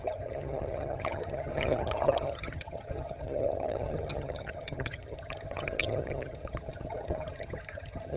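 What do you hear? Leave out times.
Underwater sound heard through a GoPro's waterproof housing.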